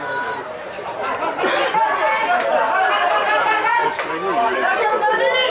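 Several voices on a rugby field calling and shouting over one another, indistinct, getting louder about one and a half seconds in, with a couple of sharp knocks among them.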